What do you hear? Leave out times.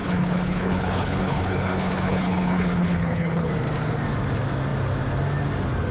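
1979 Scorpion Whip TKX 440 snowmobile's Cuyuna 440 two-stroke engine running under way, loud and steady.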